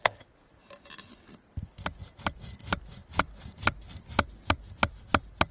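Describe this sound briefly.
The back of an axe head knocking a wooden peg into a raft log, locking the wooden wedges in place without nails or rope. There is a single knock.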